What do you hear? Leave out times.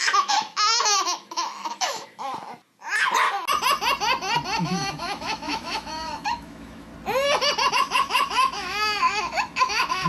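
Babies laughing hard in long runs of rapid, pulsing giggles and belly laughs, broken by a few short pauses.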